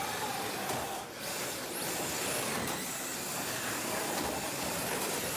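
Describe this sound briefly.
Radio-controlled demolition-derby cars driving and ramming each other on a plywood floor: motors and tyres running with repeated knocks and clatter of plastic bodies colliding.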